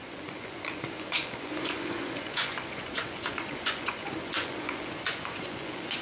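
Finger-pump spray bottle of Marabu acrylic art spray spritzing paint in a string of short, quick pumps, about two a second, starting a little over half a second in.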